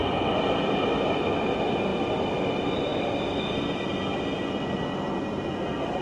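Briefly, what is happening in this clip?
Dhaka Metro Rail electric train pulling into the platform, with a set of high steady whining tones over its running noise, the whole sound slowly getting quieter as the train slows.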